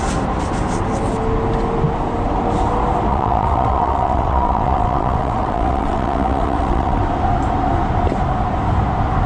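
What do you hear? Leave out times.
Metro light-rail train running between stations, heard from inside the car: a steady rumble of wheels on the rails.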